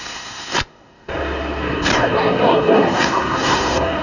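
Sound-system or microphone feed switching on: a sharp click, a moment of dead silence, then a steady low electrical hum with faint murmured voices and two more sharp clicks.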